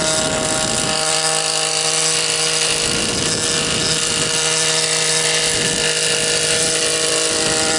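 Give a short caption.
Helipse HE 300 unmanned helicopter in flight: its 121.6 cc two-stroke engine runs at a steady, even pitch with the main and tail rotors turning.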